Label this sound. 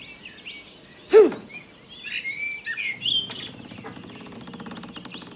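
rooster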